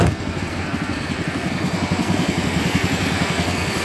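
Oldsmobile car engine idling steadily, just jump-started in the cold. A single sharp knock about a quarter second in.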